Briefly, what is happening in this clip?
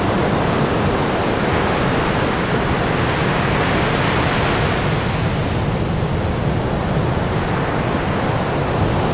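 Dense, steady rushing noise like heavy surf or falling water.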